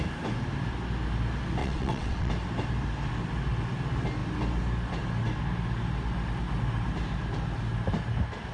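Class 221 Super Voyager diesel-electric unit with its underfloor diesel engines running in a steady low drone as the train comes into the platform.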